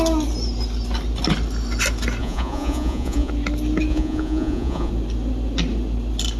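A hungry stomach growling: a faint squeaky gurgle that falls in pitch near the start, then a longer, steady growl around the middle. A single sharp click just under one and a half seconds in is the loudest moment.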